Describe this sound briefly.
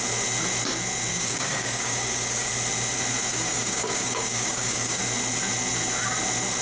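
KitchenAid stand mixer running steadily, its motor humming as the beater turns through chocolate cake batter in a steel bowl. A few sharp clicks come over the hum.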